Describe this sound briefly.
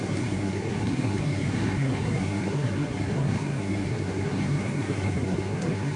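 Steady drone of an ATR 72's twin turboprop engines and propellers, heard from inside the passenger cabin on approach: a low, even hum with a faint steady high whine above it.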